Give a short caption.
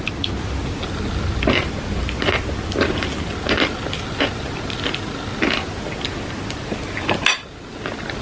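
Close-up eating sounds of a person eating a vegan chocolate peanut butter ice cream sundae with a spoon: wet mouth smacks and chewing in short, irregular bursts.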